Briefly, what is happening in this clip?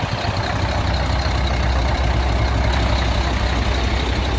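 Mercedes-Benz SK 3538 8x8 tipper's V8 diesel engine idling with a steady low rumble.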